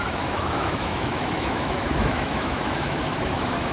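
Steady rushing and splashing of water jets spraying up at a water ride.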